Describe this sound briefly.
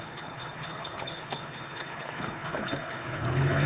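Distant Canadian Pacific freight train approaching, heard from inside a car.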